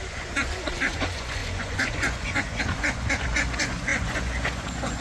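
Domestic ducks quacking in a run of short calls, several a second.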